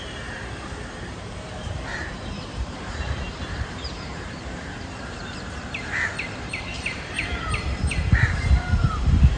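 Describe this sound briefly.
Peafowl and other birds calling: many short chirps and gliding calls.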